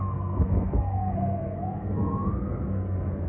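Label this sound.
fire truck siren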